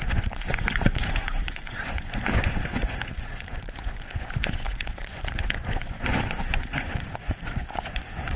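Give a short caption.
Skis running and scraping through snow in a series of turns, with wind buffeting the action camera's microphone.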